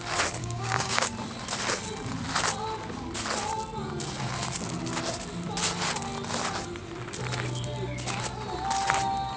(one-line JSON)
{"title": "Tainan south gate 台南大南門 - Walking on the graveled path", "date": "2014-06-28 16:30:00", "description": "Walking on the graveled path in the historical monument. 行經大南門古跡中的石子路", "latitude": "22.99", "longitude": "120.20", "altitude": "17", "timezone": "Asia/Taipei"}